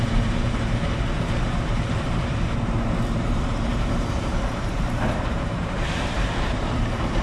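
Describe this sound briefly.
Heavy construction machinery running steadily.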